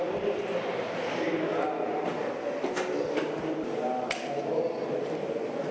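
Footsteps on a stairwell, with a few sharp heel clicks around the middle, over steady room noise and faint indistinct voices.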